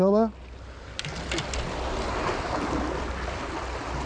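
Sea water washing and surging among the concrete blocks of a breakwater, a steady rushing that builds from about a second in, with a few light clicks near its start.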